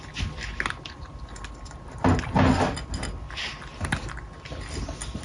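Cat eating dry kibble from a saucer: quiet crunching and chewing with scattered sharp clicks, and two louder knocks about two seconds in.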